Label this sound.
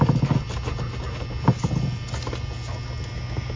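hose fitting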